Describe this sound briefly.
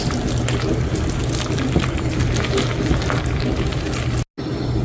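Boiled potatoes being mashed in a metal saucepan with a plastic potato masher: soft wet squishing.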